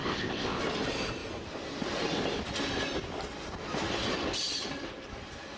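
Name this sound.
passenger train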